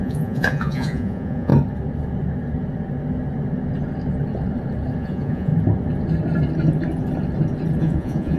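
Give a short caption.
A cat eating chicken from a bowl: small wet chewing and licking clicks over a steady low hum.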